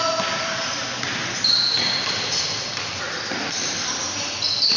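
Indoor pickup basketball on a hardwood gym floor: sneakers squeaking sharply, about two seconds in and again near the end, amid the ball bouncing and players' shouts.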